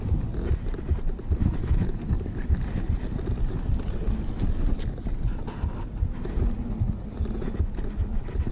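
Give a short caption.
Wind buffeting a handlebar-mounted action camera and mountain-bike tyres rumbling over a concrete skatepark while riding, with small knocks and rattles from the bike over the bumps.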